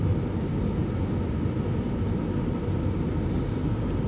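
Steady low rumble of an Airbus A320's engines and rushing air, heard inside the passenger cabin as the airliner descends on approach. A faint steady hum sits above the rumble.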